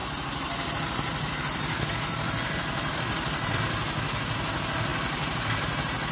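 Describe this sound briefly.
Home-built vertical bandsaw mill ripping a teak beam: a steady hiss of the band blade cutting wood over the constant drone of the machine's drive.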